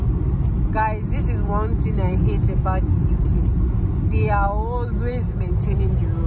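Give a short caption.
Car cabin noise at motorway speed.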